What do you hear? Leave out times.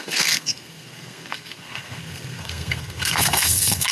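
Hands handling ice-fishing gear on snowy ice.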